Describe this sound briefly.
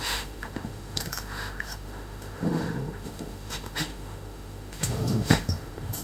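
Two dogs play-fighting, growling and scuffling in short bouts.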